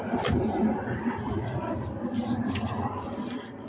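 A single sharp knock about half a second in, then rustling and shuffling handling noise as someone leans through a car's open rear door into the back seat.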